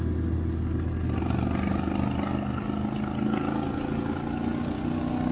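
Motorcycle engine running under load, its pitch rising gently in the second half as the bike accelerates onto a dual carriageway, with wind rush on the microphone growing from about a second in.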